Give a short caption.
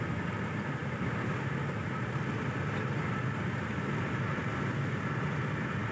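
Steady road and engine noise heard from inside the cabin of a car driving at speed on a highway.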